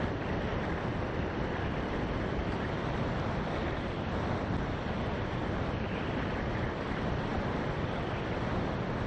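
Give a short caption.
Steady rushing wind on the onboard FPV camera's microphone as the Easystar 2 RC plane flies at altitude, with no motor note to be heard.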